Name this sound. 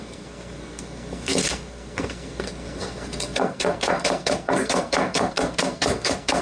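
knife chopping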